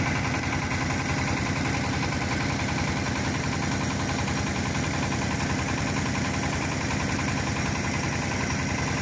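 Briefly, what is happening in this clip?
Engine of an HF150W trailer-mounted water well drilling rig running steadily while the rig drills, with a dense, even engine pulse.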